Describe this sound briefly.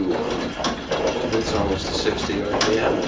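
A small battery-powered drive turning a weighted rotating arm at full speed, about 60 RPM, giving a continuous ratcheting, gear-like mechanical clatter with small repeated clicks.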